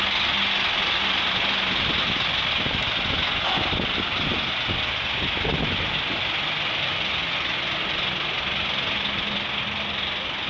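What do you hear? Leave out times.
Scania K310 bus's rear-mounted diesel engine idling, a steady whirring hum that grows gradually fainter.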